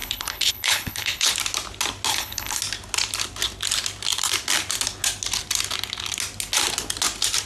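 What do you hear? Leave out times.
Wrapping of an L.O.L. Surprise ball crinkling and tearing as it is peeled open by hand, in dense rapid crackles.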